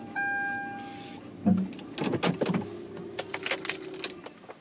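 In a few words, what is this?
car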